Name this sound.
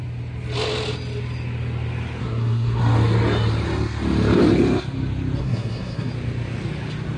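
vehicle engine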